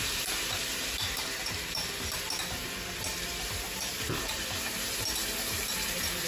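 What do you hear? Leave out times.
Watery curry mixture poured into hot oil in a pan, sizzling steadily with frequent sharp pops and spits. A spoon scrapes the last of the mixture from a bowl into the pan.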